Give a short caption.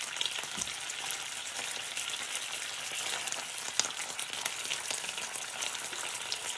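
Tomato sauce sizzling and spattering in hot oil in an electric skillet, a dense hiss full of small pops.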